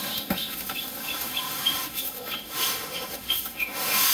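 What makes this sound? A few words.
birds and hiss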